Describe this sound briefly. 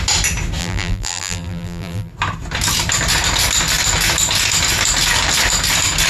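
Metal hand tools clinking and a socket wrench ratcheting as bolts are run in on a motorcycle engine.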